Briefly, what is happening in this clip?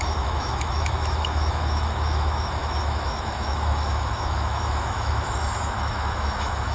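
Steady outdoor background: a low rumble and an even hiss, with faint, regular high-pitched chirping over the top. No clear motor sound from the distant plane stands out.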